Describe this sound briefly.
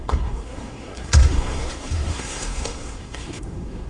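Close-up eating sounds of crispy fried chicken.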